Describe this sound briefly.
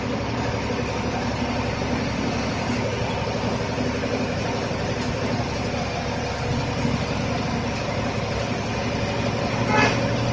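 APSRTC bus diesel engine running, heard from inside the cabin, its low note shifting a couple of times.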